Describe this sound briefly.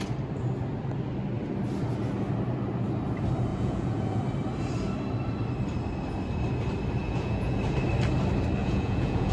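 R142 subway train running along the track: a steady loud rumble with repeated clicks of the wheels over rail joints.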